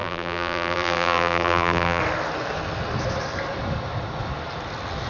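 A vehicle passing close by: its noise swells about a second in and fades away by three seconds, over a steady background rumble of traffic.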